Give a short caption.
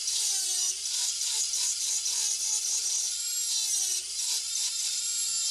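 Dremel 4000 rotary tool spinning a carving burr against driftwood, grinding away wood. It makes a continuous high whine over a gritty grinding hiss, and the pitch dips and recovers over and over as the burr bites in.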